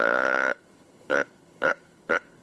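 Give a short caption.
Deer grunt call blown to call in a whitetail buck.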